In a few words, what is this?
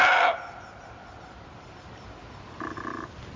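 muntjac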